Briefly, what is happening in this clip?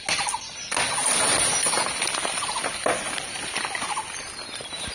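Machete chopping at a dead tree branch for firewood.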